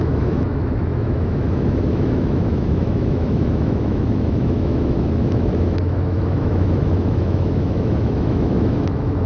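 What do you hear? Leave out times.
Steady rush of wind buffeting the microphone of a camera mounted on the wing strut of an Aventura II light amphibian airplane as it moves fast along a runway, with a few faint ticks.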